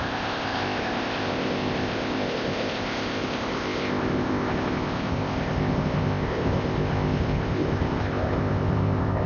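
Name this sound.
rocket engine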